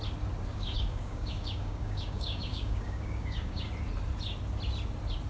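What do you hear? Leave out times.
Small birds chirping in many short, quick calls throughout, over a low steady rumble.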